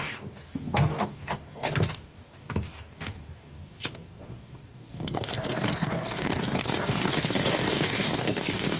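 A few sharp clicks and knocks, then water bubbling steadily in a glass bong for about four seconds as smoke is drawn through it.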